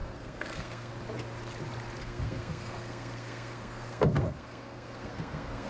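Outboard motor running with a steady low hum, and one loud thump about three and a half seconds in.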